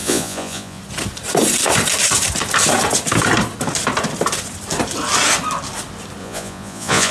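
A Doberman–Shepherd cross and a person scuffling over a basketball on paving: quick footsteps, paws and the ball thudding in a run of sharp knocks, loudest about two seconds in, with another knock about seven seconds in.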